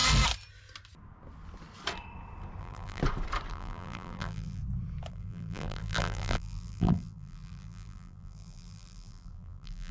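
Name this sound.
power drill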